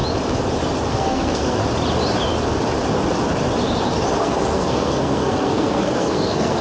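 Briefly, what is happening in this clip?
Steady low background rumble with faint, short bird chirps scattered through it, from small garden songbirds.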